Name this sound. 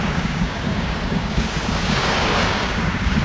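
wind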